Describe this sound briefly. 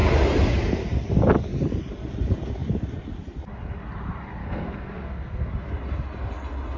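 Rumble of a Class 37 diesel locomotive approaching from a distance, mixed with wind buffeting the microphone.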